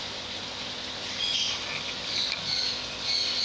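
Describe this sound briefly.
Steady hum and rush of water from a large aquarium's filter pump. Over it come chirping calls.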